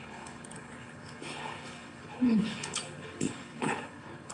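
Metal spoon clicking twice against a plate at the table, sharply, about three and a half seconds in, during quiet eating; a short hum of a woman's voice comes just before.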